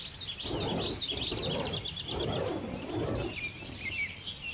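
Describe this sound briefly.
Burning juggling torches whooshing through the air as they swing and spin: a few surges early.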